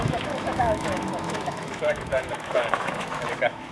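People talking in the background, over a low rumble.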